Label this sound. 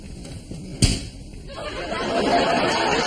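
audience laughter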